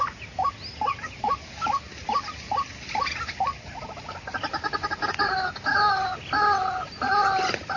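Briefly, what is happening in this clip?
White-breasted waterhens calling.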